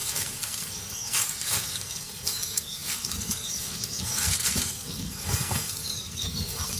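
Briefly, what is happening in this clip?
Wild outdoor ambience: a steady high insect drone with many short bird chirps over it, broken by scattered sharp rustles and knocks.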